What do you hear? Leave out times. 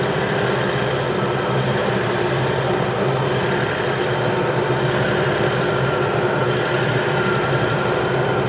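Metal lathe boring a taper inside a cast iron casting: the boring bar cutting with a steady metallic hiss and high squealing tones.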